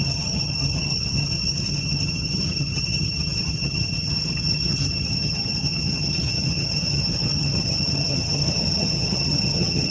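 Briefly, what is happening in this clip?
Cicadas droning steadily at a high pitch, an unbroken buzz that holds two tones.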